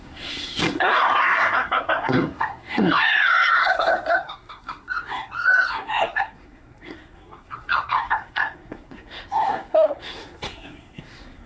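A person laughing and letting out high-pitched squeals and cries in several separate outbursts, reacting as a chiropractor presses on an out-of-place rib.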